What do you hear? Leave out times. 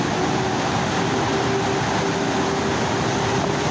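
Electric-hauled passenger train rolling slowly along the platform under a station train shed, with a high squeal of wheels or brakes near the two-thirds point.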